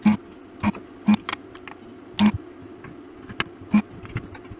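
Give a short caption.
Capacitors being desoldered from a refrigerator power supply board.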